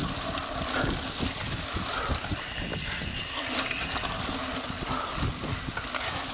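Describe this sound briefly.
Mountain bike ridden over a muddy trail, heard from a chest-mounted action camera: wind noise on the microphone, tyres rolling through mud, and frequent knocks and rattles from the bike over bumps.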